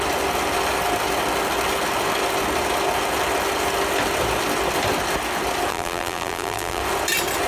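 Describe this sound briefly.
Steady hum of a Miller Thunderbolt 250 AC stick welder (buzz box) switched on.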